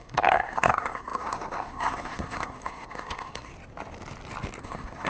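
Packaging rustling and crinkling as hands rummage in a cardboard parts box, loudest about half a second in, with scattered light clicks of small parts being handled.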